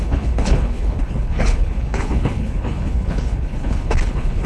Long train is crossing the bridge near Paldiski street in the middle of the night. (jaak sova)